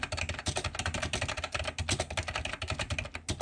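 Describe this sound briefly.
Fast typing on an iMAGiC G Keyboard II Echo plunger-switch keyboard.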